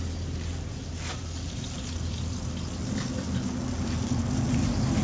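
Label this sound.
vegetable peeler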